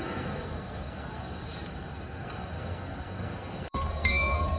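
Slow-rolling freight train rumbling past. About two-thirds through, it cuts to a louder close pass of an EMD GP60 diesel locomotive, its engine's deep pulsing rumble under a bell ringing in regular strokes.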